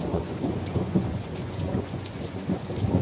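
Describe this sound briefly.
Heavy downpour hissing steadily, with rolls of thunder rumbling through it.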